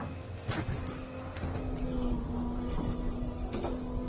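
Excavator engine running steadily with a low hum, with a few sharp knocks from the demolition work, one about a second in and one near the end.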